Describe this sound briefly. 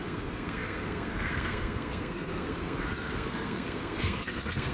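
Small woodland birds calling with short, very high chirps scattered throughout, over a steady low background rumble.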